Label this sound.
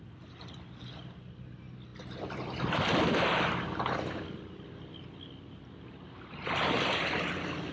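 water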